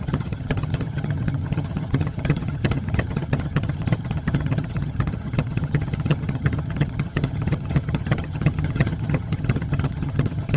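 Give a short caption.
Harley-Davidson Forty-Eight's air-cooled 1200 cc V-twin running through Vance & Hines aftermarket exhausts at a steady engine speed. The sound is a deep, even train of sharp exhaust pulses.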